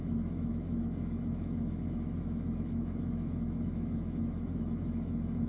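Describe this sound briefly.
Isuzu 4HK1 four-cylinder diesel engine idling steadily with a low, even rumble and no change in speed.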